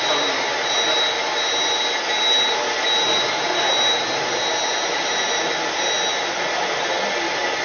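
Steady electric whirr with a thin high whine from a radio-controlled model excavator's hydraulic pump and motors as it works its arm.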